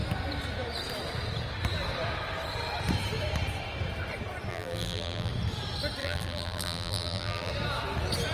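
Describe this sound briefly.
A basketball bouncing on a hardwood gym floor amid indistinct chatter from players and spectators, echoing in a large gym.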